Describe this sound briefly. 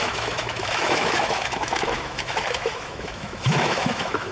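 Water splashing and sloshing as a keepnet full of fish is lowered and emptied into a canal, the released fish splashing at the surface. The splashing comes in surges.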